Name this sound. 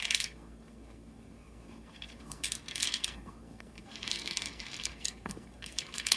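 dog toy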